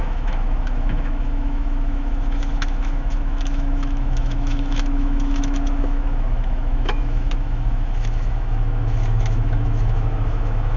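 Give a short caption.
Car engine idling, heard from inside the cabin as a steady low hum.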